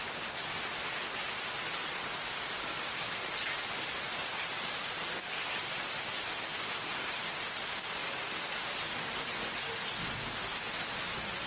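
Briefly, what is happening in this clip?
Heavy rain pouring down in a steady hiss.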